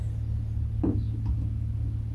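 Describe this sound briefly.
Circlip pliers clicking against metal as they work at the circlip inside a motorcycle brake master cylinder: four short, sharp taps.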